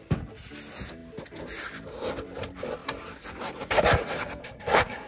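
Hands handling a white leather UNDERCOVER x Nike Moc Flow sneaker and its removable insole: leather and foam rubbing and scraping, with a few short knocks, the loudest past the middle.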